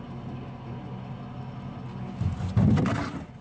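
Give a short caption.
Pickup truck engine idling steadily.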